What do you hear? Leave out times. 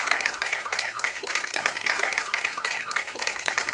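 A small crowd applauding, with steady, dense clapping.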